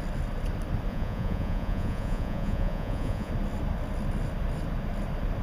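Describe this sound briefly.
Steady low rumble of a large self-unloading Great Lakes freighter's engines as it passes, with a few faint clicks.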